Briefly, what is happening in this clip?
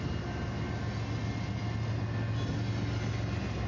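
A slow double-stack container train rolls past, its wheels rumbling and clattering over the rails, while the grade-crossing warning bell keeps ringing.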